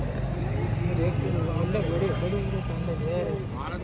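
Steady low rumble, as of traffic or an engine running, under indistinct voices talking.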